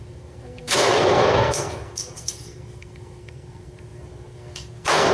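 Two gunshots about four seconds apart, each loud and sudden with a short echoing tail, and a few faint clinks after the first.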